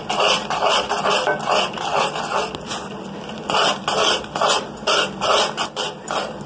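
Steel spatula scraping against the sides and bottom of an aluminium pot while stirring Maggi noodles in water, a quick run of about three scrapes a second that slackens briefly in the middle and picks up again, ending with a sharp knock near the end.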